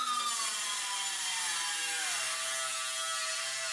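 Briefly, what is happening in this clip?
Light knocks and clatter of a sheet-steel floor-pan panel being handled at a metal bench.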